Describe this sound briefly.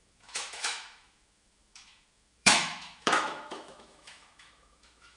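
Nerf Zombie Strike Sidestrike, a single-shot spring-powered foam-dart pistol, being primed and fired over and over.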